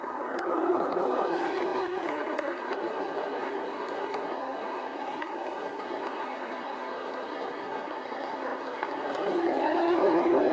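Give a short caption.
Small engine of an Arctic Cat mini bike running under way.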